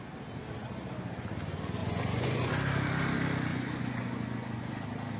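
Small motor scooter passing close by. Its engine grows louder to a peak about three seconds in, then fades as it rides away.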